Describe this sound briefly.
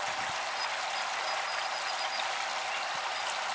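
Steady splashing of water: fountain spray falling back onto a pond surface, an even patter that does not change.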